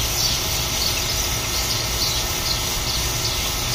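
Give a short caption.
Outdoor ambience.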